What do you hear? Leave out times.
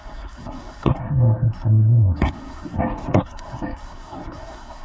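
Underwater sound of gold sniping in a river crevice, muffled and dull: irregular sharp clicks and knocks of stones and tools against the bedrock. Short muffled low hums from the diver come a few times.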